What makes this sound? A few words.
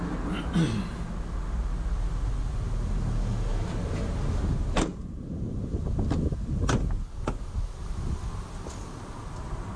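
van door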